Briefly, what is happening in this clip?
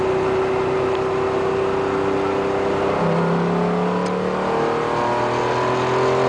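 1971 Opel Commodore A coupe's engine heard from inside the cabin while driving.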